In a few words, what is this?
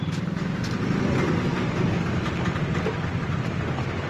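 traffic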